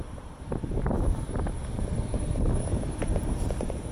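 Wind buffeting the microphone: an uneven, gusty low rumble with a few short knocks mixed in.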